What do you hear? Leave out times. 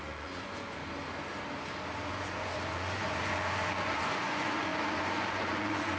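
A few light clicks as the new oil filter is screwed on by hand.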